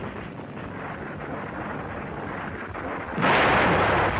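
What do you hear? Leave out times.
Artillery shelling.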